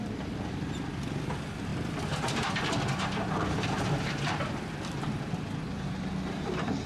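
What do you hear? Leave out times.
Zoomlion hydraulic excavator's diesel engine working under load.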